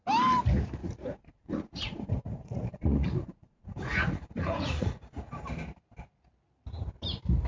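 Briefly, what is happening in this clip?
Dalmatian puppies about six weeks old, growling with short high yips in irregular bursts through the whole stretch.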